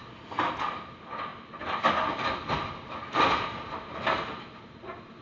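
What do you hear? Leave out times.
Aluminium F-150 bedside skin being pulled and peeled off the truck box by hand at the wheel arch: about a dozen irregular scrapes and creaks as the panel flexes and the heated adhesive lets go.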